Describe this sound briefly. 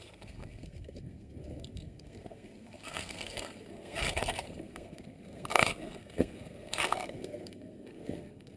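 Wind rushing past a GoPro strapped to a parachutist's boot during the canopy descent, with rustling of trouser fabric and lines against the camera.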